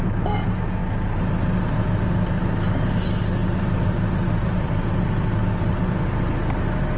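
McCormick MC130 tractor engine running steadily under way, with a brief hiss about three seconds in.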